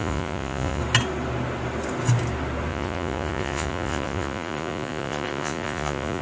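Light handling clicks and a soft knock from a small die-cast Hot Wheels '71 Mustang Funny Car being picked up and set against carded blister packaging, over a steady low hum that drops out about four and a half seconds in.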